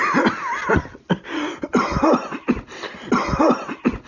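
A man coughing in three or four strained fits, with wavering vocal sounds between them.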